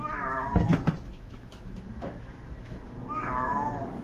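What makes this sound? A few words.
cat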